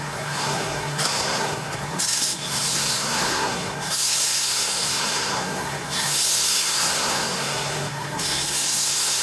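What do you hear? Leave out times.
A turning tool cutting into a spinning zelkova bowl blank on a wood lathe, in a series of rough scraping passes that swell and fade, with a steady motor hum underneath.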